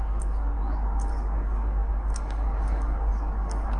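Small, light clicks of the die-cast metal and plastic parts of a Corgi Cooper Maserati model car chassis being handled and eased apart by fingers. There are about half a dozen scattered clicks over a low steady hum.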